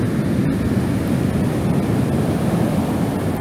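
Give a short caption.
Ocean surf washing on a sand beach.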